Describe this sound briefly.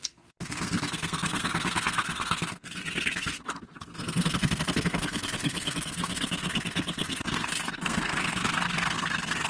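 Sandpaper rubbing back and forth over a wooden straight-razor handle in long steady strokes, with a few short pauses.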